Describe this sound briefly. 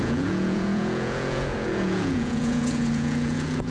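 A race car's engine heard from inside its own cabin.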